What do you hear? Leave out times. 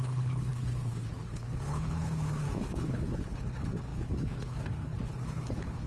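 Toyota FJ Cruiser's V6 engine pulling at low revs through tall grass, its pitch rising and falling several times as the throttle is worked, over a steady rushing noise.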